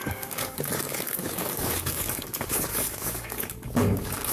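Thin plastic mailer bag crinkling and rustling as hands pull it open and slide the packaged bedsheet out, with a louder, sudden burst of rustling about three and a half seconds in.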